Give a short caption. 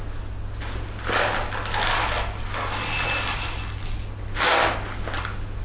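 Foil coffee-bean bag crinkling as it is handled and tipped.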